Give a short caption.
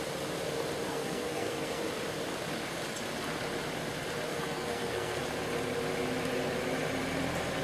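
Steady rushing background noise, with the faint hum of a distant Manx Electric Railway electric tram running along the line.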